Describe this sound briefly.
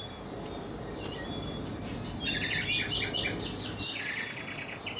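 Chorus of birds and insects from field recordings.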